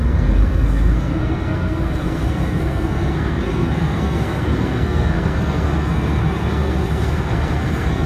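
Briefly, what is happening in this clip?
Canal tour boat's engine running steadily, a low even rumble.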